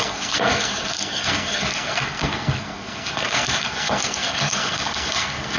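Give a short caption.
Knife cutting a crusty baked tray börek on a wooden cutting board: scattered crunches and sharp taps of the blade reaching the board.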